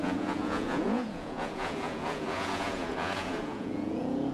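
Superbike engine revved while standing, its pitch rising and falling about a second in and again near the end.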